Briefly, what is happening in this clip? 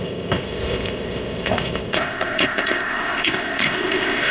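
Fork clicking and scraping against a glass bowl while mixing cornflour-coated chicken pieces.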